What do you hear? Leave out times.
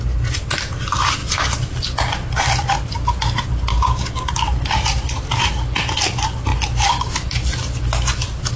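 Hands squishing and kneading slime: wet crackles and small pops.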